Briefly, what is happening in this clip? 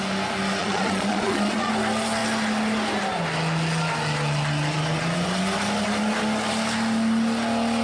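BMW E30 3 Series car engine held at high revs as the car spins on wet tarmac.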